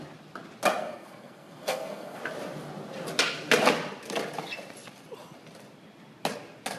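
Skateboard on a hard floor: wheels rolling with a hiss, and a series of sharp clacks and slaps from the board and landings, loudest about half a second in and in a cluster around three and a half seconds in.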